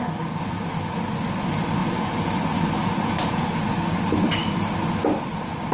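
Chicken stir-frying in a pan after soy sauce has gone in: a steady sizzle, with a few light clicks and knocks in the last few seconds.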